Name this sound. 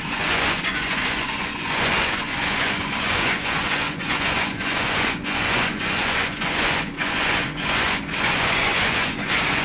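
chain hoist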